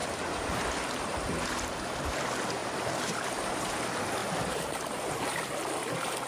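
Flowing river water: a steady rushing hiss, with a few brief sharper splashes.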